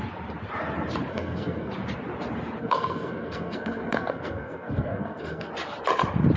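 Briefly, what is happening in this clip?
Paddles striking a plastic pickleball in a rally: a string of sharp pops.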